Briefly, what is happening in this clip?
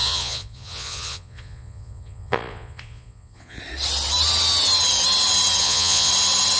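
Battery-powered drill turning a valve-guide reamer through the carbon-gummed exhaust/intake valve guide of a Continental O-200 cylinder, reaming out a stuck valve's guide.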